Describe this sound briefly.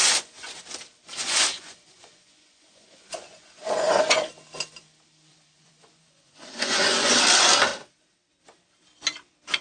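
Cookware being handled in a wood-fired pizza oven: several rasping scrapes of a pan against the oven floor.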